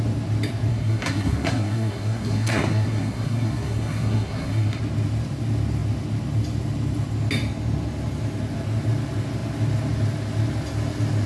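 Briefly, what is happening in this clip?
A spatula stirring and scraping in a cooking pan, with a few sharp metal clinks against the pan, over the steady low hum of a kitchen fan.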